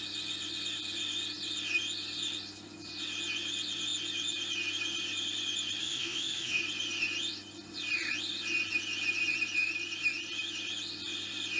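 Metal lathe cutting brass bar stock with a lathe tool, giving a high, wavering squeal over the steady hum of the lathe's motor. The squeal eases briefly twice and stops, along with the hum, near the end.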